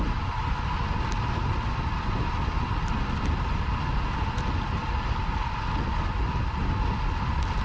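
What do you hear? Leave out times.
Wind buffeting the microphone of a bike-mounted action camera, with road and tyre noise from a road bicycle riding at speed. The rumble is steady, with a constant hum underneath.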